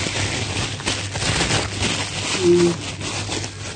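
Plastic packaging and bubble wrap rustling and crinkling as they are handled, an irregular scratchy crackle.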